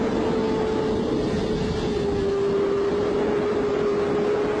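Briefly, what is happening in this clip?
Sport motorcycle engine held at steady high revs, one constant whining note that barely changes pitch, under loud rushing wind noise from riding at speed.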